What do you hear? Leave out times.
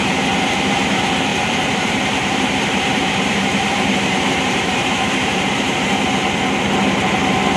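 Engine-driven bandsaw mill running steadily, its band blade sawing lengthwise through a large log.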